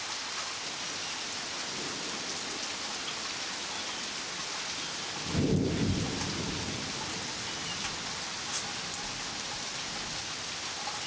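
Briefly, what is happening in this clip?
Steady rain falling, with thunder.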